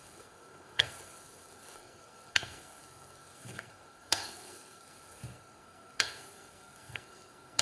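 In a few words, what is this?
rolling pin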